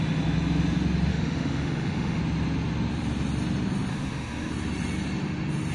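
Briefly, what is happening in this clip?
Two DB class 218 diesel-hydraulic locomotives with MTU 12V 956 TB 11 engines pulling away with an Intercity train, the engines running hard under load.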